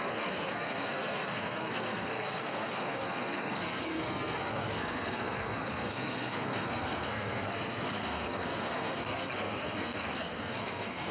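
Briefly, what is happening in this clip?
Flash-flood water rushing steadily.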